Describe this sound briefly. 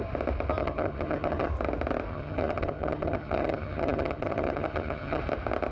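A fireworks display, a dense, rapid crackle of pops and bangs that runs on without a break.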